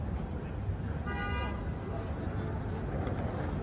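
A single short car horn toot about a second in, over a steady rumble of street traffic.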